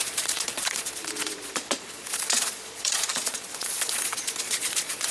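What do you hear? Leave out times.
Footsteps crunching through dry leaf litter and dry sticks cracking and knocking together as they are gathered and laid on a log pile: many sharp irregular cracks and rustles.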